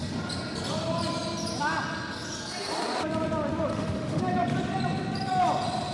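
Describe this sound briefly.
Basketball game sounds in a large gym hall: a ball bouncing on the court and short pitched calls or squeaks among the players' voices, all echoing in the hall.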